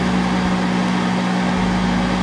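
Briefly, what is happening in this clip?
Small electric oven running with a steady hum.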